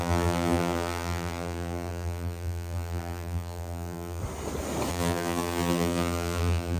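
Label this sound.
ocean waves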